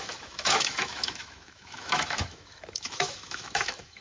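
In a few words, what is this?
chopping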